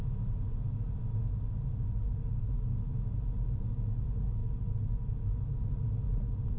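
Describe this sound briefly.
A car driving along at a steady pace: a continuous low rumble of engine and tyres on the road, with a faint steady high hum over it.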